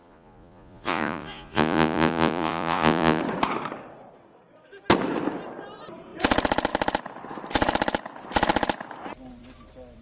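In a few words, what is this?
machine gun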